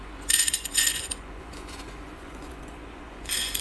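Crispy deep-fried chana daal (split chickpeas) rattling as it is tipped onto a plate in three short clattering pours: about half a second in, at about a second, and near the end. The crisp rattle is the sign of how crunchy the fried daal has turned out.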